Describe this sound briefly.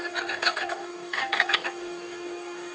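A steady hum with a run of sharp clicks and knocks over it.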